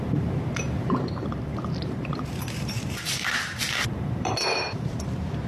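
Food-prep handling sounds around a small ceramic pot. There are light knocks as a halved garlic bulb is set into it, then two short rasping noises, then a single sharp ringing clink of ceramic about four seconds in.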